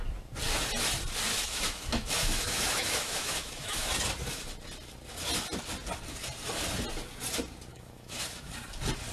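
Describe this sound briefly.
Rustling and handling noises with a handful of sharp clicks and taps, as a magnetic card holder is fetched and handled.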